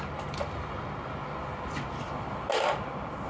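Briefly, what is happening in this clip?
The axle of a Boosted Rev's rear hub-motor wheel clicking and knocking against the swingarm dropouts as the wheel is wiggled out. There are a few light clicks.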